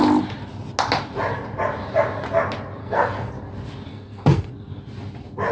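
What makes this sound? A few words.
steam mop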